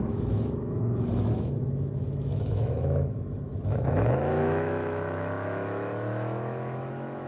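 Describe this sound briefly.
Car engines accelerating.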